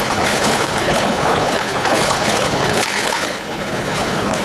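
Plastic speed-stacking cups clattering in a rapid timed run as they are stacked up and down on the mat, a fast flurry of sharp clicks that stops abruptly about three and a half seconds in.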